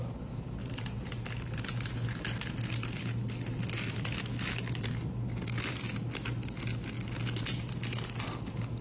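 Plastic wrapper of a Magnum ice cream bar being crinkled and pulled open by hand, in a run of irregular crackles with a few sharper ones, starting about half a second in.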